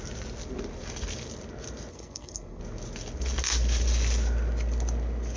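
Soft crinkling and rustling of wrapping as a small perfume bottle is unwrapped by hand, with one sharp crackle about three seconds in, followed by a low rumble of handling.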